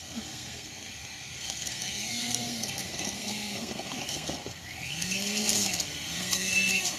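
Electric motor and propeller of a Hobbyking 3D Monster Yak 54 RC model plane, running on 6S LiPo packs, taxiing through tall grass: the motor whine rises and falls in pitch again and again as the throttle is blipped, getting louder toward the end.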